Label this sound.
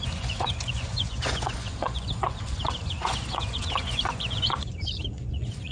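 chicken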